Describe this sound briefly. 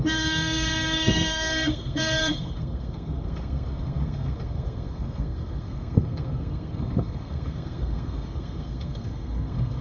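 Car horn sounding at one steady pitch: three short honks.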